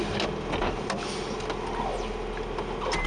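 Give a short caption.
A vehicle running steadily, with several sharp clicks or knocks over it.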